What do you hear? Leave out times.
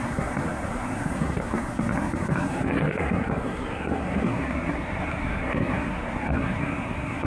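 Fireworks display.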